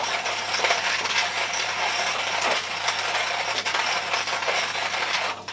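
Rhinowares hand coffee grinder cranked at a steady, even speed, its burrs crunching coffee beans at the finest grind setting: a continuous gritty crackle of small clicks that breaks off briefly near the end.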